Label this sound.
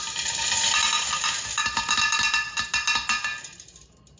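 pouring granules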